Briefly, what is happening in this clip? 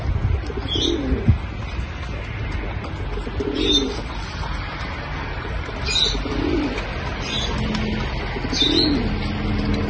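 Domestic pigeons cooing.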